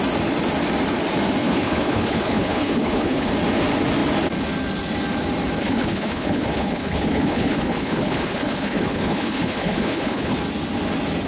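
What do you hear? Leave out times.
Twin-engine jet airliner's turbofan engines on a take-off run.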